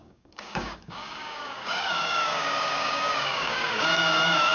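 Bosch 12 V cordless drill boring a pocket hole into a pine rail. After a knock just under half a second in, the motor starts with a steady whine, which gets louder about three and a half seconds in.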